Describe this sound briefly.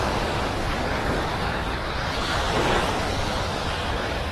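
Small, gentle waves washing onto a sandy beach, the surf hiss swelling and fading several times, over a low steady rumble.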